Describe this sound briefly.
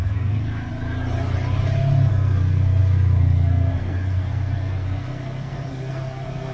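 Side-by-side UTV's engine droning at low speed on a rocky trail, heard from inside the cab.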